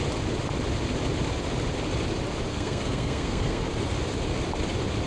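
Steady outdoor rushing noise, even throughout, with two faint short high chirps, about half a second in and near the end.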